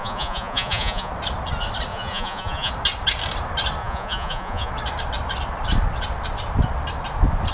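Guinea fowl calling in a rapid chatter of short, clipped notes, repeated over and over, with a low rumble underneath and a few dull thumps near the end.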